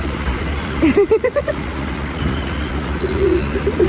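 Steady rumble of road traffic and vehicles, with a person's voice calling out briefly about a second in and again near the end.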